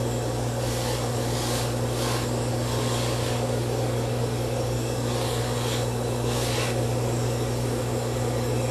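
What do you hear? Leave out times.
Bench polishing motor starting up and running steadily, a constant hum with a rushing friction sound as a hollow gold bangle is held against the spinning buffing wheel.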